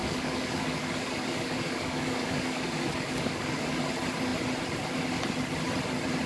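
Steady low machine hum with an even hiss behind it.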